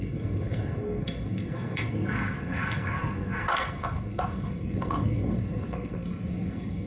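A breaded Spam stick deep-frying in oil in a wok, a steady sizzle, with a few sharp knocks of tongs against the wok, the loudest about three and a half seconds in.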